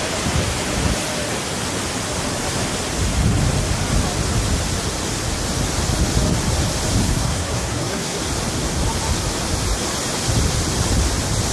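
Waterfall: a steady, loud rush of falling water with an uneven low rumble that swells and fades.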